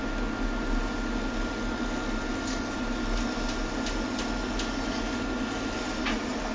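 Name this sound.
craft knife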